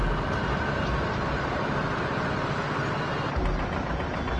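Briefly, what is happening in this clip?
Busy road traffic at a junction: motorbike, auto-rickshaw and car engines idling and running in a steady din.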